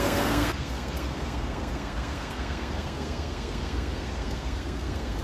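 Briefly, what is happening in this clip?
Road traffic on a wet city street.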